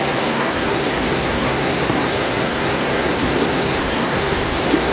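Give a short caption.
A shallow rocky stream rushing and splashing over stones in small cascades: a steady, fairly loud hiss of flowing water.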